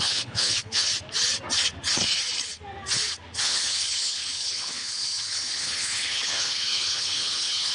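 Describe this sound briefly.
Compressed air hissing from an air-gun nozzle as it is blown through a scooter's mesh air filter to dry and clear it after washing. It starts as a quick string of short blasts.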